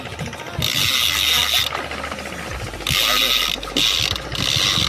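Fishing reel ratchet clicking in repeated bursts of about a second each, with short breaks between them.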